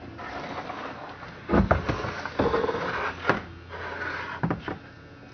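A heavy vintage Homelite 3100G chainsaw being handled and turned around on a metal-topped workbench. Several knocks and scrapes, the loudest a heavy thud about one and a half seconds in.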